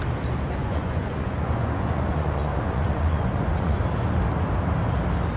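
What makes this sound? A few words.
footsteps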